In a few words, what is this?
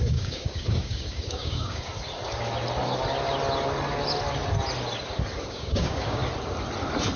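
animal call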